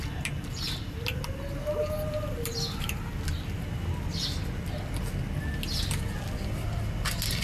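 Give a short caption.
Kittens eating dry kibble from a plate: quiet, scattered crunching and ticks throughout.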